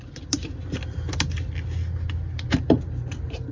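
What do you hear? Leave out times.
Hands handling rolls of electrical tape and their plastic cases: scattered clicks and rattles, with a steady low hum underneath.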